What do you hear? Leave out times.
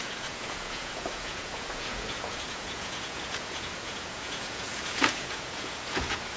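Marker pen writing on a sheet of paper: faint scratchy strokes, with a few sharper ticks as the pen meets or leaves the paper.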